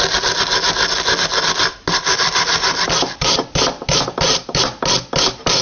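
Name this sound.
wire brush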